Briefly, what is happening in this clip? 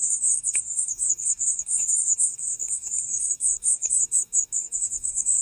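House finch nestlings begging for food: a rapid, high-pitched chatter of calls while the adult feeds them. The chatter runs unbroken for most of the time.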